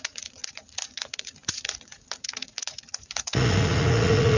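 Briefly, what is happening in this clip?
A wood fire crackling.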